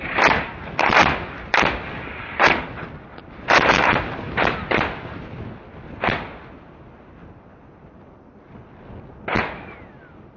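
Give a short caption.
CBU-105 cluster bomb submunitions detonating over tank targets: a rapid, irregular series of about two dozen sharp blasts over a steady rushing noise, the early ones loudest.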